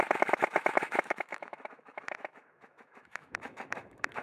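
Airsoft rifle fire: a rapid full-auto string of sharp clicking shots for about the first second and a half, then scattered single shots and clicks.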